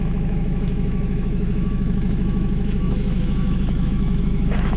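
BMW 320i xDrive's 2.0-litre four-cylinder engine idling steadily, an even low hum with no change in speed.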